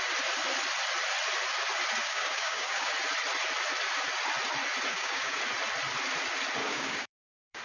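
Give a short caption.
A watery white mixture sizzling and bubbling hard in hot oil in a frying pan, steadily and slowly dying down as it heats.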